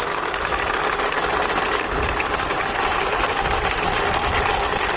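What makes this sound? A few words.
machine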